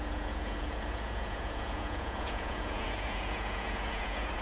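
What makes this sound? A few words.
locomotive engine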